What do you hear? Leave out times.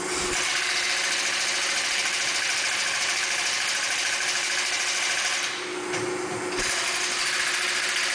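Air tool in a truck tyre shop running in bursts, a harsh mechanical rattle.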